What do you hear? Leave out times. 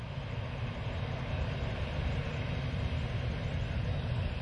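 Gas flare burning at the top of a flare stack.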